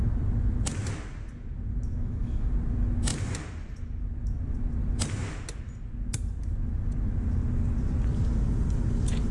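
Armalite AR-7 .22 LR rifle firing in an indoor range: about four separate shots a second or two apart, each ringing briefly off the concrete, over a steady low rumble.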